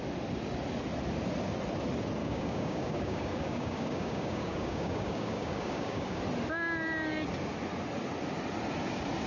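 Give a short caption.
Ocean surf breaking and washing up the beach in a steady rush.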